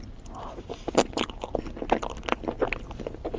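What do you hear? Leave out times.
Close-miked eating of a frozen ice cream cake.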